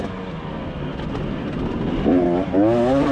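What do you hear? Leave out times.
2024 KTM 250 SX two-stroke engine revving hard under acceleration.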